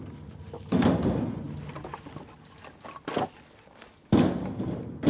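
Split firewood pieces thrown into a trailer, landing with heavy thunks four times at uneven intervals.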